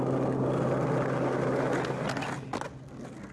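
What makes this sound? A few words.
skateboard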